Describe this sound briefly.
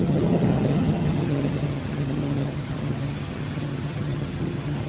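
Rolling thunder over steady rain.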